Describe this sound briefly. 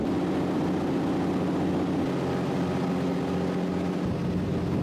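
A ferry's engines running steadily, heard from on board over a rush of water and wind noise.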